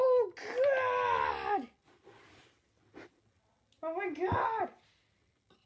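A voice making two drawn-out, wordless vocal sounds with gliding pitch: a longer one at the start and a shorter one about three and a half seconds in.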